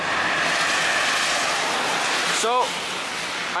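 Steady rushing noise of highway traffic going past, with a brief voice about two-thirds of the way in and again at the very end.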